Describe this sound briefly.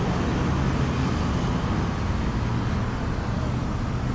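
Steady street traffic noise: vehicles running along a road, a continuous low hum under an even rush.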